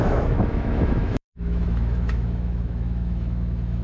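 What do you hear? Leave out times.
Sailboat's engine running steadily while motor sailing through calm water.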